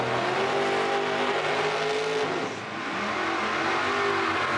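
Big-block V8 drag-car engines revving high during a burnout. The revs are held, drop a little under three seconds in, then climb and hold again.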